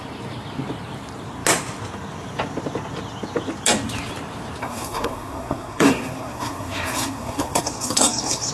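Hand cutters snipping through the zip ties that hold a folded Air Lift air spring inside a truck's rear coil spring: three sharp snaps about two seconds apart, with faint clicks of the tool between them.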